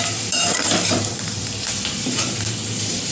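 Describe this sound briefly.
A metal spatula scrapes and knocks against a steel kadai while tossing potato wedges in oil.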